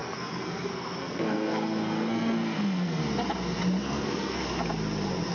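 Off-road 4x4 engine running and then revving under load. It gets louder about a second in, its pitch drops about two and a half seconds in, then rises and falls unevenly.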